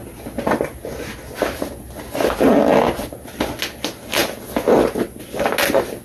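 Zippers on the fabric pockets of a Rhino USA nylon tool roll being worked and pulled shut, in a run of short rasps and fabric rustles; the longest and loudest zip comes a little under halfway through.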